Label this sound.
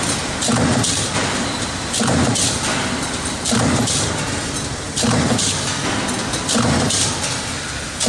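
stamping press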